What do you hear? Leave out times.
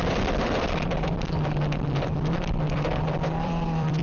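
Race car engine heard from inside the stripped cabin during an autocross run, very loud, its pitch repeatedly climbing and falling as the driver accelerates, lifts and changes gear.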